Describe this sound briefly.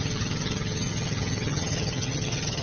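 Engine of a motorized outrigger banca running steadily under way, a low, even throb with a rush of water and wind above it.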